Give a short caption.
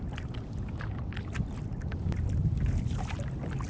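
Water lapping against a kayak hull: irregular small slaps and ticks over a low wind rumble on the microphone.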